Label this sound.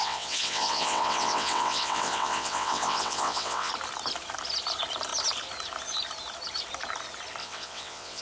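pouring liquid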